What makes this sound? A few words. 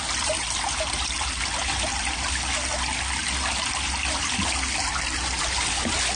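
stream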